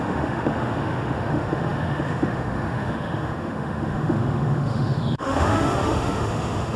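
Steady outdoor ambience: wind on the microphone over a low rumble of road traffic. A short high chirp comes just before an abrupt cut about five seconds in, after which the hiss is brighter.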